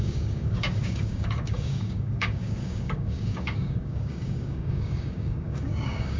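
A few light metallic clicks and rubbing as the exhaust hanger and mounting bracket are handled and fitted under the truck, over a steady low hum.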